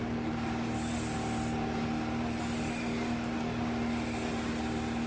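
Pontoon boat's outboard motor running steadily under way, an even, unchanging hum over the rush of water and wind.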